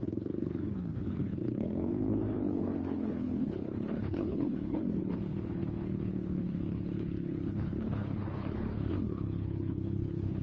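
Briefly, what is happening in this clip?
Single-cylinder sport quad's engine running under the rider at low, steady throttle.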